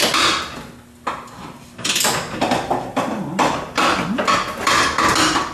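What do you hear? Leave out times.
Metal hand tools working a rusted bolt that has just been heated.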